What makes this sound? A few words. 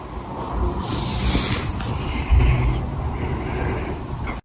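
rubbing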